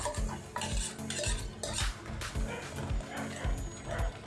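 Steel spoon stirring and scraping a thick masala paste frying in oil in a metal pot, with a light sizzle, over a regular low beat about twice a second.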